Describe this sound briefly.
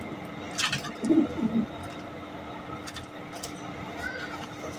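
Racing pigeons cooing faintly.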